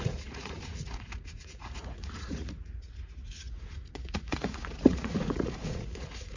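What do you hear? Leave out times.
Moulded gym chalk blocks being squeezed and crushed by hand, crunching and crumbling into powder in irregular bouts, with sharp cracks now and then and short pauses between squeezes.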